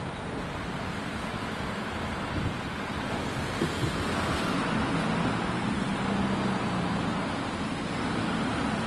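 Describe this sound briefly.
Diesel engines of Mercedes fire engines running as they pull out of the station.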